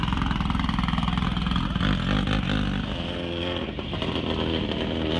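Off-road race buggy's engine running as the buggy drives off on dirt, revving with rising and falling pitch in the second half.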